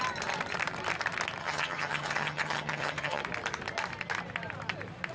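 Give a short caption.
Stadium crowd clapping and cheering.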